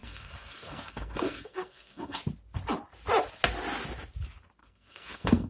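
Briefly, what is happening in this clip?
Bubble wrap crinkling and a cardboard box being handled and turned, in irregular bursts, with a few short whining sounds among them.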